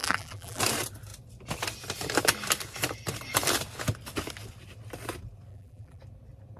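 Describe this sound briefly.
Packing material crinkling and rustling as an item is wrapped and packed for shipping.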